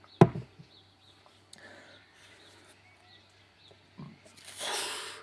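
A tall drinking glass set down on a slatted garden table: one sharp knock about half a second in. Near the end comes a hissing rush about a second long.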